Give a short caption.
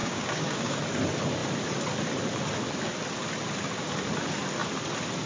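Steady drenching rain falling during a thunderstorm, with thunder rumbling under it.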